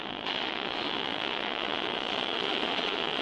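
New York City subway train coming into the station and running past the platform. The rumble and rail noise get louder as it comes in, with a sudden jump in loudness about half a second in.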